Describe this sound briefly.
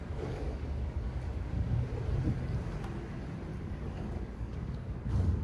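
Road traffic going past.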